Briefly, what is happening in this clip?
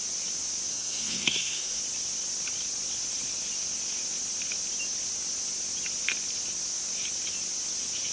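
Steady high-pitched chorus of insects, with short faint chirps scattered through it and a few soft clicks.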